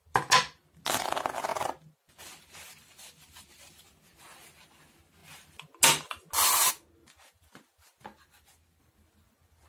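Tissue paper and tape handled by hand: sharp snaps followed by about a second of dense tearing and crinkling, twice, about five seconds apart, with light rustling in between.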